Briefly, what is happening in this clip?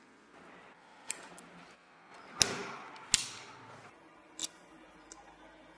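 Stainless steel multi tool being handled: a string of sharp metallic clicks and snaps as its fold-out tools are swung out of the handle and seated.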